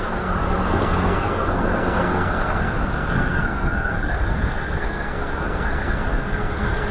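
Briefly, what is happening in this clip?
Motorcycle riding at road speed: the engine runs under heavy wind rush on the microphone.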